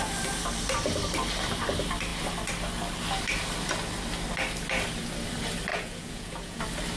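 Saltfish and seasonings frying gently in oil in a pan while a silicone spatula stirs them, scraping and knocking against the pan in several sharp, irregular taps over a faint sizzle.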